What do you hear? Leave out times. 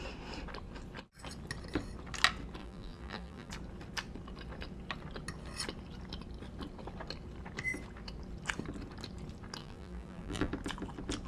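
Chewing and biting of an omelet and waffle, with scattered clicks and scrapes of a metal fork on a plate. A brief falling hum opens it.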